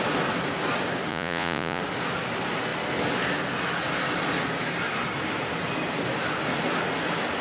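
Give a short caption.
Double-stack container train's well cars rolling past, with steel wheels running steadily on the rails.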